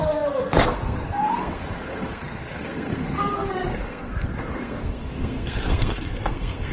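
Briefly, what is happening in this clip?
Downhill mountain bike ridden fast over paved streets, heard from a camera on its handlebar: continuous wind rush and tyre rumble, with irregular sharp clacks and rattles as the bike hits bumps.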